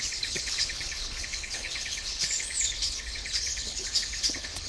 Maweni Farm, Soni, nr Lushoto, Tanzania - by the lake, with singer